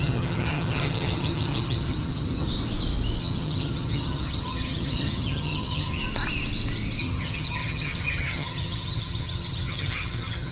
TaoMi 綠屋民宿, Nantou County - Bird calls
Bird calls, Frogs sound, at the Hostel
Nantou County, Taiwan, 29 April 2015